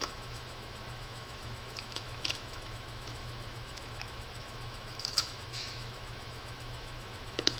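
Small wet clicks and smacks of a mouth sucking and working on a hard-candy lollipop, a handful scattered through, over a steady low hum and hiss.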